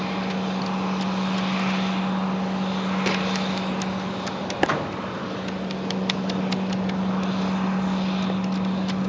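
Steady low hum of machinery around a parked airliner, with a few sharp clicks and one louder knock about four and a half seconds in.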